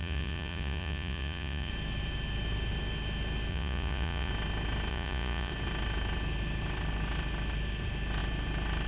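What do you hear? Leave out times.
Bell 429 twin-turbine helicopter heard from inside its cockpit on approach: a steady deep rotor beat under a high turbine whine with steady tones.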